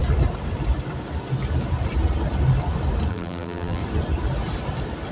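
A vehicle on the move: a steady, uneven low rumble of engine and road noise.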